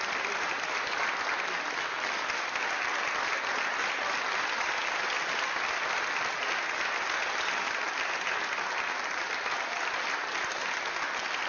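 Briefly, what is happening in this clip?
Steady, sustained applause from the audience and the string players, continuous throughout.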